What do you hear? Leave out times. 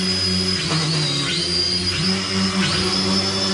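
Small quadcopter drone's electric motors and propellers whining continuously while held in the hand close to the floor, the high whine dipping briefly in pitch again and again.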